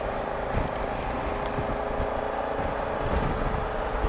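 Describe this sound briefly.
Honda Africa Twin motorcycle riding at road speed: steady engine hum with wind and road noise.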